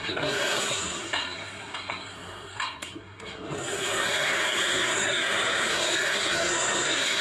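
Dental suction tip drawing air and fluid from the patient's mouth: a steady, loud hiss that starts about three seconds in and stops just before the end. Before it come a few scattered clicks and knocks of instruments.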